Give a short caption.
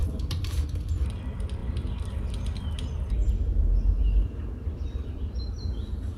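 Crust of a baked red-lentil burger bun, topped with pumpkin and sesame seeds, crunching and crackling as a finger presses on it.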